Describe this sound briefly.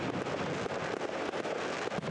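Loud fireworks display: a continuous barrage of booming shell bursts and crackle.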